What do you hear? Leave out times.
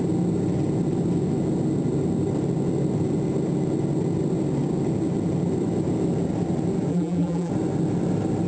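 Boeing 777's GE90 turbofan engines heard from inside the passenger cabin during the climb after takeoff.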